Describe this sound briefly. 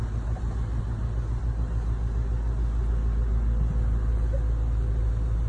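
Cargo ship's diesel engine passing at close range.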